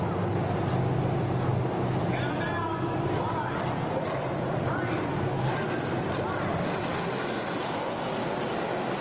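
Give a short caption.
Demolition derby car engines running loudly and steadily as the cars push against each other.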